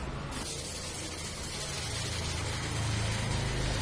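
A paste roller running over a strip of wallpaper laid on the floor, giving a steady hiss from about half a second in.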